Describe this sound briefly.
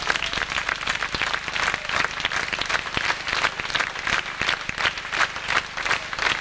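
Theatre audience applauding steadily, a dense and even clapping from many hands, at the close of an opera performance.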